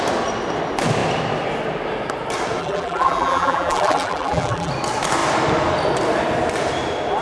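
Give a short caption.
Badminton rally in a sports hall: repeated sharp hits of rackets on the shuttlecock, irregularly spaced, echoing in the large hall over continuous background chatter of players and onlookers.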